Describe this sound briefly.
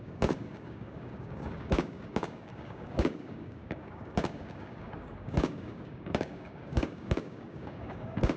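Aerial fireworks going off overhead.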